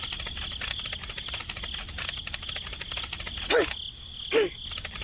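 Cricket chirping: a fast, even run of fine clicks with a steady high ring throughout. Near the end come two short, louder calls a second apart, each sweeping down in pitch.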